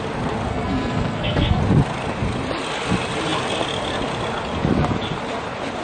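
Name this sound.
outdoor ambience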